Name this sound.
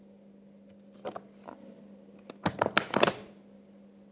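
book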